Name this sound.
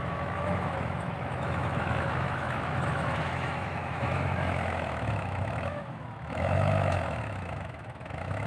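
tractor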